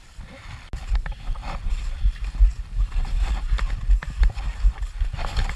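A stream trickling quietly, then from about a second in, skis sliding and scraping over snow with a loud low rumble of wind on the helmet camera and irregular knocks.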